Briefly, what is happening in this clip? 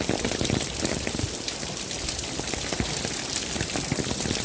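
Steady rain pattering on a clear plastic umbrella held overhead, a dense, even patter of many small drop ticks.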